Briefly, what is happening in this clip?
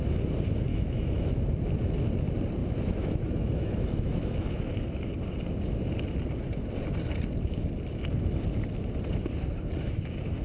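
Wind buffeting a helmet-mounted GoPro's microphone as a mountain bike rolls fast down a dirt singletrack, a steady low rumble with the tyres and bike rattling over the trail underneath.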